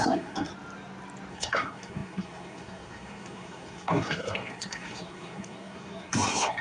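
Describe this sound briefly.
Thin curry gravy simmering in a pan.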